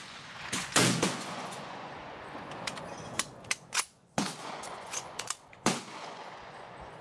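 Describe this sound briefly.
Rifle fire on an outdoor shooting range: a dozen or so single shots at irregular intervals, a few loud and close, the others fainter and more distant.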